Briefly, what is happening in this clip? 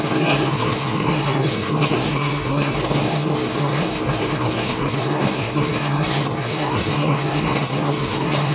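Laser engraver raster-engraving a rubber stamp sheet: the head shuttles back and forth.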